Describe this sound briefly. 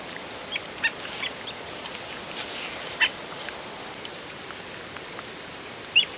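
Black-necked stilts giving short, sharp nasal calls: about six single notes, irregularly spaced, over a faint steady hiss.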